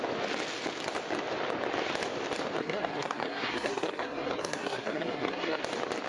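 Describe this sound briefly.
Many fireworks and firecrackers going off together in a dense, continuous barrage of overlapping bangs and crackles, with no single blast standing out above the rest.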